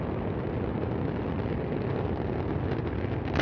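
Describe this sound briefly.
Deep, steady rumble of an exploding Antares rocket and its fireball just after liftoff.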